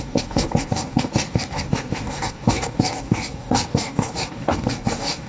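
Chalk writing on a chalkboard: a quick run of short taps and scratches, about four a second, as characters are stroked onto the board.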